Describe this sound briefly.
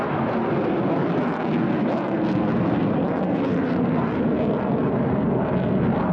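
F-35 fighter jet's single F135 afterburning turbofan engine as the jet flies past overhead: a loud, steady roar.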